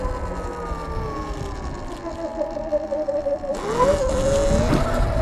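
Sur-Ron electric dirt bike's motor whining at a steady pitch while riding, over wind and tyre rumble. About three and a half seconds in, the whine dips sharply and climbs back up.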